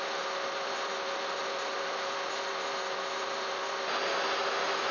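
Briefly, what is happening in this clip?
DeWalt jobsite table saw running with its blade tilted, chamfering the edges of small plywood squares, with a steady whine.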